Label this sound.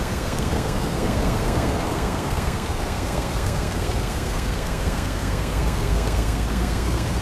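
rain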